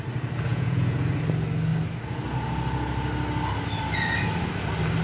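A steady low mechanical hum with a few faint, thin tones in the middle.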